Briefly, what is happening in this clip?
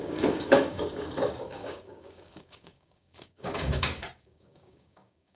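American Bully puppies moving about and mouthing at each other in a wire crate.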